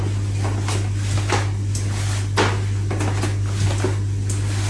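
Bare feet stepping up onto and down off a folding plastic step stool on a hard floor: soft knocks about once a second, over a steady low hum.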